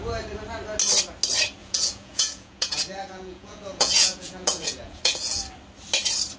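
Spatula scraping cooked vegetables out of a metal wok into a steel bowl: a dozen or so sharp, irregular scrapes and clinks of metal.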